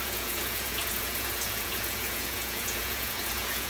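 Steady hiss of running shower water, with faint squishing of shampoo lather as it is worked through hair.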